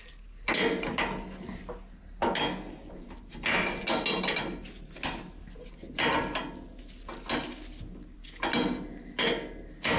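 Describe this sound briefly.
Steel wrenches working on a hydraulic coupler fitting as a flat-face coupler is tightened: a run of separate metallic clinks and scrapes, a few ringing briefly early on.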